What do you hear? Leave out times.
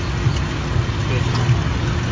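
Steady low rumble of an idling car engine, with a few light clicks over it.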